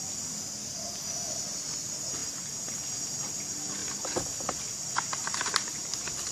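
Steady, high-pitched chorus of crickets or similar insects. From about three and a half seconds in, a scatter of small, sharp clicks and ticks sounds over it.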